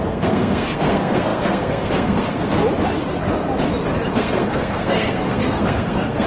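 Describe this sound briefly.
Train crossing a steel truss railway bridge, its wheels clattering and rumbling steadily with many irregular clicks through the whole span.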